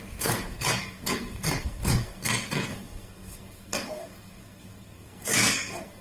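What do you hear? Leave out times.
Fabric scissors snipping through cloth on a wooden table.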